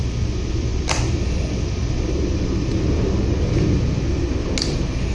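Three sharp heel clicks from the guards' shoes as they turn and come to attention, the loudest about a second in, over a steady low rumble.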